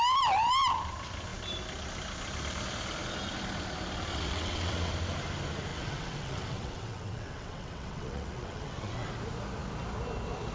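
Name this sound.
ambulance siren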